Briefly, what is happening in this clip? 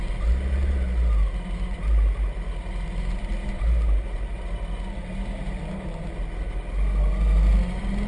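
Sport motorcycle engine heard on board while riding.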